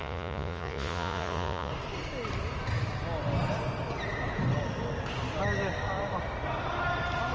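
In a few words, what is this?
badminton racket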